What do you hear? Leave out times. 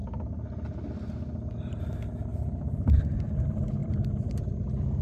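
Boat motor running steadily, growing slightly louder.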